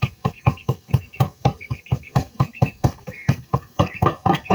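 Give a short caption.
A duckling pecking crumbs off a plastic plate.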